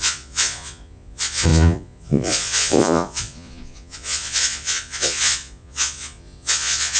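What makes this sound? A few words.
Rubik's cube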